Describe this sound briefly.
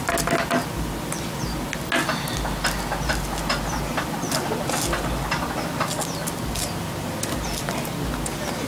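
Small plastic toy figure tapped and shuffled on a tabletop.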